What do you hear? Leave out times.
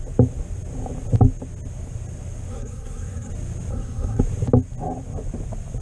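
Muffled underwater sound from a camera submerged beside a canoe hull: a steady low rumble of water moving past.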